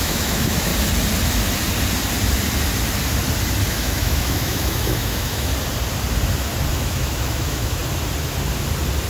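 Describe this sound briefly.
Steady, even rushing noise, heaviest in a low rumble, holding the same level throughout.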